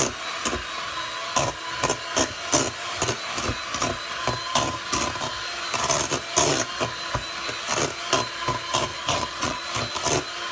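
Electric hand mixer running on low, its beaters mashing boiled sweet potatoes in a stainless steel bowl, with frequent irregular knocks of the beaters against the bowl. The motor winds down near the end.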